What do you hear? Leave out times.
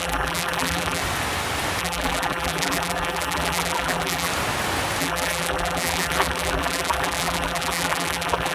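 Steady light rain: an even hiss of falling drops, with occasional single drops ticking more sharply.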